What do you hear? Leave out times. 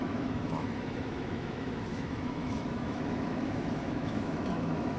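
Steady road noise inside a moving car's cabin: tyres and engine running at an even cruising pace on a paved road.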